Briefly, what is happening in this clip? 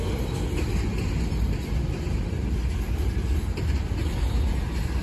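Freight cars of a long manifest train rolling steadily past: a continuous low rumble of steel wheels on the rails, with occasional sharper knocks.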